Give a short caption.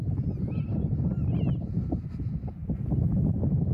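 Wind buffeting the microphone: a loud, uneven low rumble.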